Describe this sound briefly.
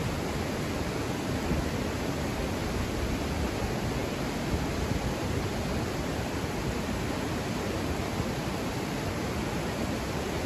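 River rapids rushing: water running fast over rocks in a steady, unbroken noise.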